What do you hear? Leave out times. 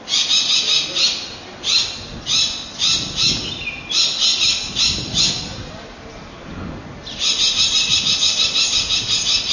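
Harsh, rasping bird calls given in short repeated bursts.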